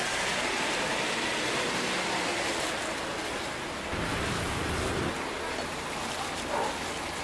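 Oil sizzling and crackling on a hot griddle as hotteok fry, with a brief low rumble about halfway through.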